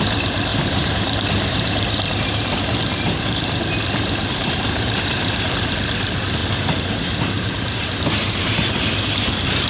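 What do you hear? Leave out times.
Railway tank wagons of a long oil train rolling past, a steady rumble of wheels on rails with clickety-clack over the rail joints.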